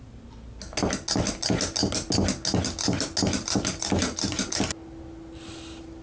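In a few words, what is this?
whisk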